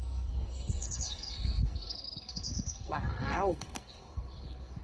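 A small songbird singing a quick trill, its notes falling and then rising in pitch, for about two seconds starting half a second in.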